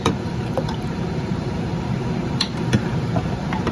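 Metal ladle clinking against a plastic mixing bowl while milk is stirred into a tamarind broth: a few light clicks, two at the start and two more about two and a half seconds in, over a steady low hum.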